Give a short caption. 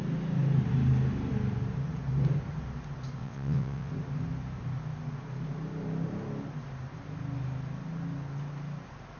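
Handling noise from hands working the wires of a dynamic microphone's cartridge while taping its solder joints.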